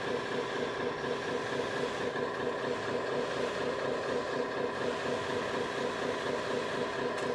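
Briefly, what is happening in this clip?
Radio-controlled model construction machines running: a steady mechanical hum with whining tones. It grows louder and rises a little in pitch.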